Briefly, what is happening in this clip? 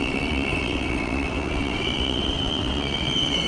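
R32 subway train rumbling and clattering as it runs into the station and slows.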